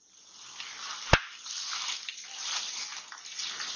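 Wet onion paste going into hot oil in a kadhai and sizzling, the hiss building up in the first half second and holding steady as it is stirred. About one and a half seconds in, a single sharp clack of the spatula striking the pan.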